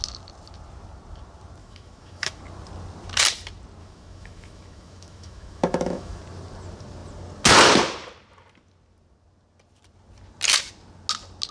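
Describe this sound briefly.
12-gauge Mossberg 535 pump-action shotgun firing full-charge factory slugs.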